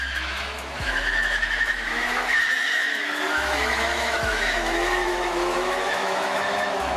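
Two cars accelerating hard side by side in a drag race, engines at full throttle. The engine pitch climbs and falls back several times as they shift up and pull away.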